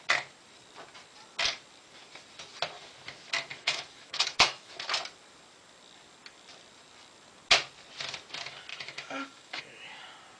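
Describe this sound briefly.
Paper being fed into a 1960s Smith-Corona Sterling portable typewriter: irregular single clicks and knocks from the carriage and paper mechanism.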